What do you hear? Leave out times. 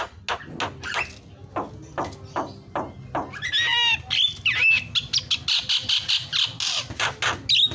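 Javan myna (jalak kebo) singing: fast, chattering runs of sharp repeated notes mixed with wavering, gliding whistles, broken by a few short lulls.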